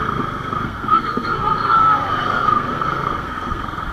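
Bajaj Pulsar 220's single-cylinder engine running at low speed as the bike creeps over a rutted mud track, with a steady high-pitched tone running through it and a short knock near the end.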